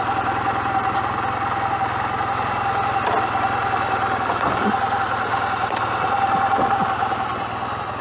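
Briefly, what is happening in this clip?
Honda CMX250C Rebel's small air-cooled parallel-twin engine idling at a standstill.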